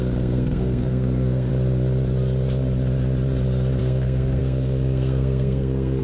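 Kawasaki ZX-10R's inline-four engine idling loudly and steadily at about 2,000 rpm, freshly started.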